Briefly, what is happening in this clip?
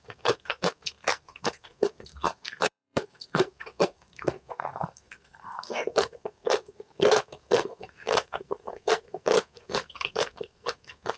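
Close-miked chewing of crisp radish kimchi.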